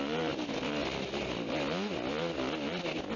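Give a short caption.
Yamaha 250F dirt bike's four-stroke single-cylinder engine being ridden hard, its pitch rising and falling continuously as the throttle is worked and the gears change.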